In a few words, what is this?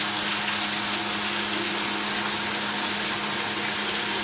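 coolant pump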